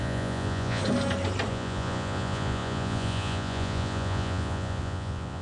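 Cat 320D excavator's diesel engine running steadily, with a brief loud clatter about a second in as a bucketload of earth drops into a dump truck's steel bed. The sound fades out near the end.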